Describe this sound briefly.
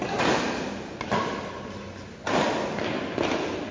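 Badminton rally.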